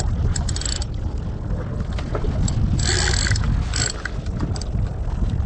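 Spinning reel working against a hooked salmon, its mechanism ratcheting in two short bursts, about two and a half seconds in and near the end, over a steady low rumble of wind on the microphone.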